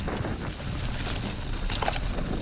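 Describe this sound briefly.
Wind buffeting the microphone over a dense low rumble, with scattered clicks and rattles from an electric mountain bike riding over rough trail.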